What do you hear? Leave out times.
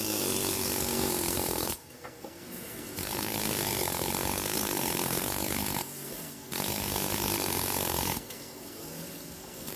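Power tool cutting back old bricks in a wall.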